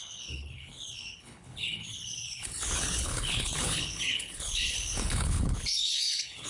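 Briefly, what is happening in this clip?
A flock of budgerigars chattering: many fast, overlapping chirps and warbles.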